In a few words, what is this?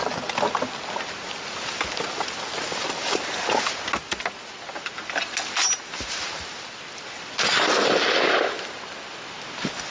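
shotgun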